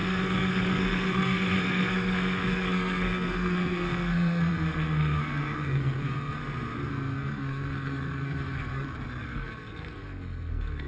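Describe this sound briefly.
Snowmobile engine running at speed.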